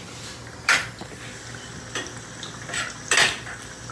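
A kitchen utensil knocking and clinking against a pan while the machaca and tomato are being worked, with two sharp knocks, about a second in and near the end, and lighter clicks between them.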